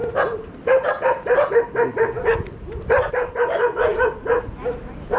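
A dog barking in rapid runs of short barks, about five a second, breaking off briefly about three seconds in before starting again.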